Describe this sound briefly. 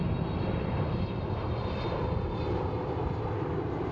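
Boeing 777-300ER's GE90-115B turbofans on final approach, flying past: a steady jet roar with a high fan whine. The tones slide down in pitch as it goes by.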